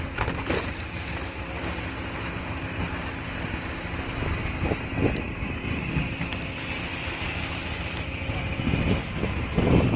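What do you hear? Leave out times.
A fishing boat's engine running steadily at sea, with wind on the microphone and a few light knocks from handling the line.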